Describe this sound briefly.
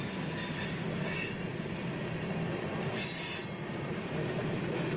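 Freight train cars rolling past in a steady loud rumble.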